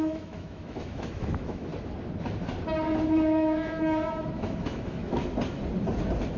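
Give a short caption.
A diesel-hauled Bangladesh Railway passenger train passing close by, with a continuous rumble and clickety-clack of wheels and coaches.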